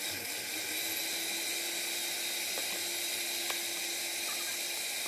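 Countertop blender running steadily at speed, pureeing boiled red chilies with their cooking water into a smooth sauce.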